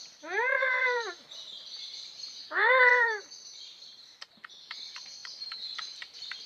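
Presa Canario puppies whining: two cries, each rising then falling in pitch, the second the louder, followed by a run of short clicks near the end.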